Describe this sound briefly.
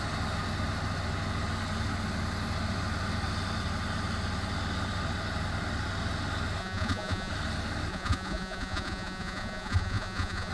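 Claas self-propelled forage harvester chopping maize for silage, its engine and cutting gear running steadily under load, with a tractor hauling the trailer alongside. The drone is deep and unbroken.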